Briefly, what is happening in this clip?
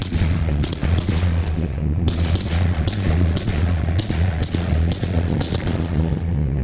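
Daytime fireworks display.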